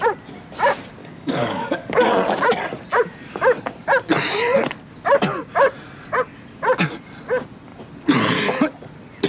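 A man coughing and gasping over and over in short, hoarse, voiced bursts, with longer, harsher coughs about four and a half seconds in and near the end: he is choking on smoke from a car bomb that has just gone off.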